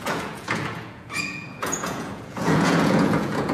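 Metal drop-down side panels of a 1992 Mazda Bongo Brawny mini truck's bed being unlatched and folded down: a series of clunks and rattles with a short squeak near the middle, then a louder clatter over the last second and a half.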